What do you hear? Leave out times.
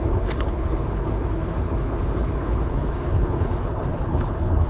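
Car driving on a rain-wet road: steady engine and tyre rumble with a faint engine tone that drifts a little in pitch, and a few short sharp clicks.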